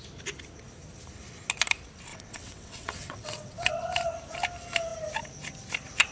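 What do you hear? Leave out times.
Sharp clicks and taps of a screwdriver and pliers working on the small metal parts of an old table fan's motor and gear housing.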